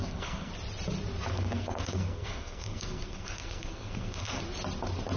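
Soft, scattered clicks and crackles of fresh pea pods being handled and split open by hand, over a faint low hum.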